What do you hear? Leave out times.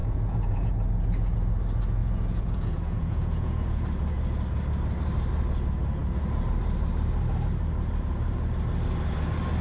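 Peterbilt semi truck's diesel engine running at low speed as the truck creeps forward, heard from inside the cab: a steady low drone.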